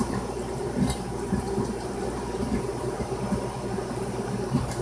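Spaghetti meat sauce bubbling in a lidded pot, with irregular soft pops over a steady hum.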